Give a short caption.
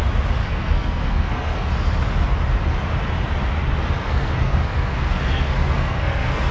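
Steady low rumble of motor traffic and engines, with a constant noisy wash over it.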